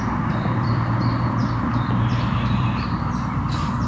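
A small bird calling a short, high, falling chirp over and over, about two a second, over a steady low hum, with brief rustling near the end.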